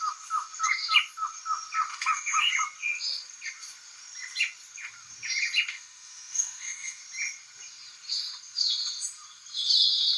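Forest birds chirping and singing: a fast run of repeated notes, about five a second, in the first few seconds, then scattered chirps, with louder, higher calls near the end.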